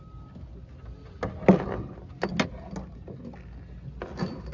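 Scattered knocks and clatter on a fiberglass boat deck as loose blue crabs are chased with an aluminium-handled landing net: a couple of sharp knocks about one and a half seconds in, two more a second later, and a quick cluster near the end.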